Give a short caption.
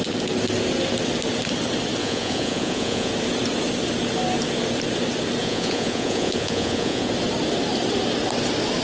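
Scattered sharp clicks and small rattles of hands handling fishing tackle: an open plastic tackle box and hooks being rigged.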